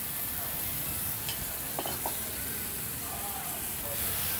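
Monjayaki batter and dashi broth sizzling in a steady hiss on a hot teppan griddle as the broth is poured in and stirred with metal spatulas. A few short clicks come about two seconds in.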